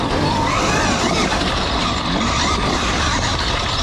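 Electric KTM dirt bike ridden over a rocky gravel track, heard from the rider's helmet: a steady rush of wind and tyre and chassis noise over the stones, with the electric motor's whine gliding up and down as the throttle changes.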